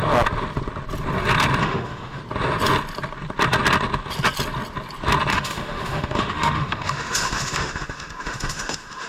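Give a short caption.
Wind buffeting the microphone and water slapping against a small outrigger fishing boat, gusting up and down, while a spinning reel is cast and cranked.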